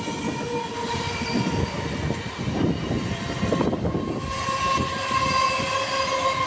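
Electric multiple-unit local train passing close by, its wheels running over the rails with a rhythmic clatter. A steady high tone sounds through the second half.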